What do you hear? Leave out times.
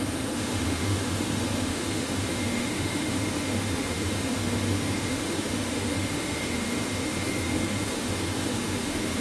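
Factory machinery running with a steady, loud roar and a thin, high, steady whine over it.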